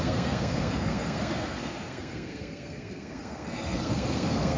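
Surf on a sandy beach: waves breaking and washing up the shore as foam. The sound eases off in the middle and swells again as the next wave rushes in about three and a half seconds in.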